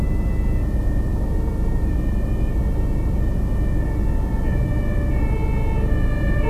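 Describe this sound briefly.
Two-tone siren of an approaching fire-service ambulance, switching back and forth between two pitches and growing louder. Underneath is the low idle of the Mercedes Actros truck's diesel engine, heard from inside the cab.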